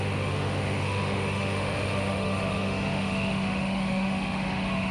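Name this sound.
truck engine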